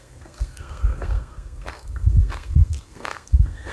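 Footsteps and handling of a handheld phone camera: a series of irregular soft low thumps with a few faint clicks.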